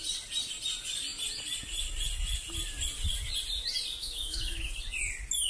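Green-winged saltator (trinca-ferro) singing faint whistled phrases amid thin high bird chirps, with two clearer downward-sliding whistles near the end.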